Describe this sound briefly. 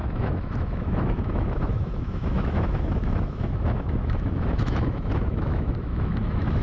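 Steady wind rush buffeting the microphone of a bicycle-mounted action camera at about 27 mph in a racing pack.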